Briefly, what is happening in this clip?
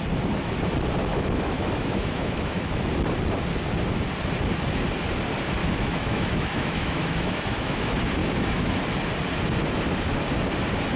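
Steady wind rushing over the microphone at the open window of a moving train, mixed with the train's running rumble.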